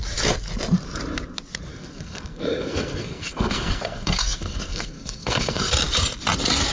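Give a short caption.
Loose dirt and stones being scraped and scooped by hand and with a small digging tool: uneven scrapes and scuffs with small clicks of stones.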